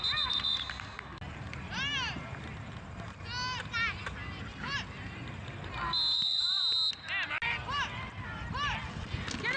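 Two loud, steady, high-pitched whistle blasts of about a second each, one near the start and one about six seconds in, typical of a referee's whistle at a football game. Between them, short high-pitched shouts from young voices.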